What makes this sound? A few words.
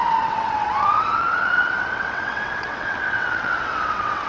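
fire engine siren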